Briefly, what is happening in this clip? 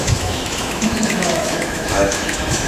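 Hoofbeats of a horse cantering on the dirt footing of an indoor riding arena, a run of soft irregular thuds, with faint indistinct voices now and then.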